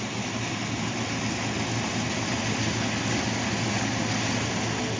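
Water rushing out of the outlet at the foot of a stone dam and churning into the stream below, a steady rushing noise with a low hum underneath.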